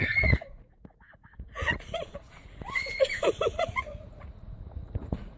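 A girl shrieking from the shock of ice-cold water poured over her: high cries that break off about half a second in, then a second run of short, wavering shrieks a second or so later.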